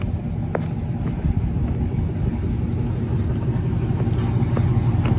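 Box truck engine idling steadily, growing a little louder toward the end, with a few sharp clicks over it.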